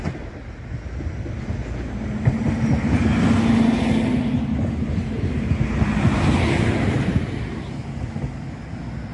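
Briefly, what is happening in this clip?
Koleje Dolnośląskie SA139 diesel multiple unit passing close by.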